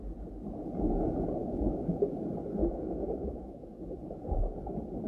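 Deep, muffled underwater-style rumbling ambience with no clear pitch and a few louder swells.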